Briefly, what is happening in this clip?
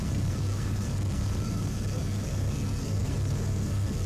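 Helicopter engine and rotor heard from inside the cabin in flight: a loud, steady drone with a faint high whine over it.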